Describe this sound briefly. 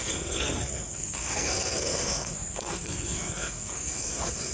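Insects keeping up a steady high-pitched drone.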